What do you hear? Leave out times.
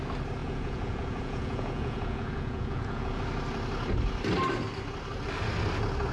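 Tow truck engine running steadily as the truck manoeuvres with a car lifted on its wheel lift and dollies.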